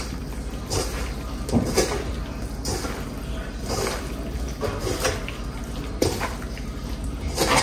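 Raw pepper-steak beef strips, wet with Italian dressing and seasoning, being mixed in a bowl: soft irregular wet squishing strokes, about one every half second to second.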